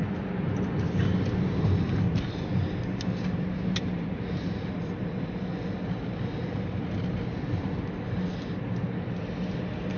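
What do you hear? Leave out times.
A car driving at low speed, heard from inside the cabin: a steady engine hum with tyre and road noise, and a few light clicks.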